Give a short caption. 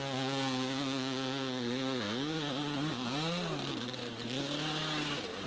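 Dirt bike engine held at high, steady revs on a steep hill climb.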